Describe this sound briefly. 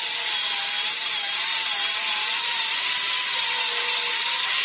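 Angle grinder with a cut-off disc running under load, cutting through a steel-wire-braided rubber hydraulic hose: a steady grinding hiss over a motor whine that wavers as the disc bites.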